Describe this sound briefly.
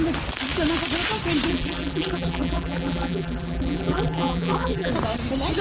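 Wood campfire burning.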